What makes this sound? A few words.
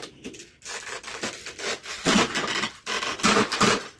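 plastic bag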